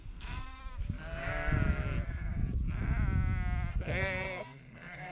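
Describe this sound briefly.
Flock of sheep bleating, many overlapping calls one after another.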